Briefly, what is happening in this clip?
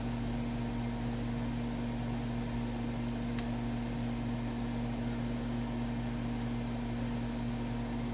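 Steady machine hum from a running appliance or fan, an even low drone that does not change.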